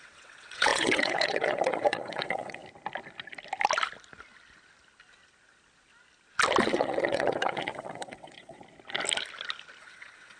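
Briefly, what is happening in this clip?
Small sea waves surging over a partly submerged camera in the pebbly shallows.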